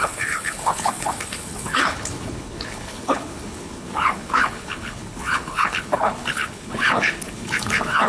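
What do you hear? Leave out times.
Domestic ducks quacking over and over while feeding from metal bowls, mixed with many short sharp clicks from their bills.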